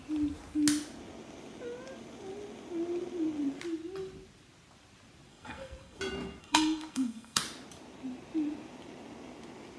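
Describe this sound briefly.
A voice humming a slow, wandering tune in a small room.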